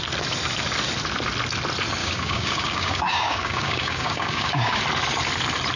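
Steady sizzling hiss of food frying on a stove, with scattered faint crackles. A couple of short vocal sounds come from the eaters, about three and five seconds in.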